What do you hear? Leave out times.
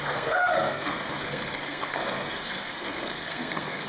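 Water sloshing and splashing around a person wading through a deep creek pool, over a steady rush of running water.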